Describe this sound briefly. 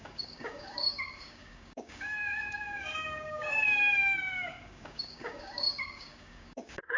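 House cat meowing several times, each meow sliding down in pitch.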